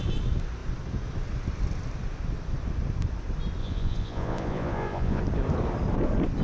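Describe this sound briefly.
Street traffic of motorbikes and cars passing on a road below, with wind buffeting the microphone as a steady low rumble.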